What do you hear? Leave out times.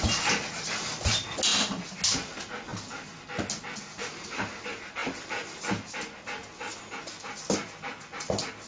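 A dog panting with her mouth open, a long run of quick, breathy puffs.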